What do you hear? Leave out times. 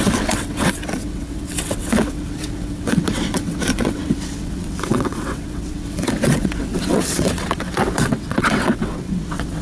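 Handling noise from a CCTV tester kit being handled on a table.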